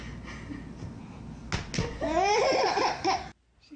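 A baby laughing in bouncing bursts, loudest in the second half. Two sharp knocks come about halfway through, and the sound cuts off just before the end.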